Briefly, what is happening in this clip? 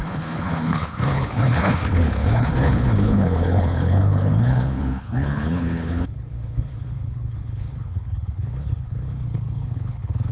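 Dirt bike engines revving up and down, getting louder and fading as bikes come close and move off.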